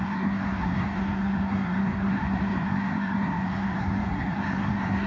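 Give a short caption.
Broussard 223 double-row whole-stalk sugarcane harvester running with a steady low hum, growing steadily louder as it approaches through standing cane.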